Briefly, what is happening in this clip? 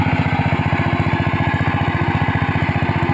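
Kamco Super DI 120 power tiller's single-cylinder diesel engine running steadily under load, with a fast even firing beat, as its rotor churns through flooded paddy mud.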